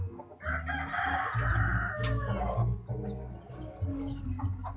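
A chicken gives one loud call about two seconds long, beginning about half a second in, followed by softer clucking.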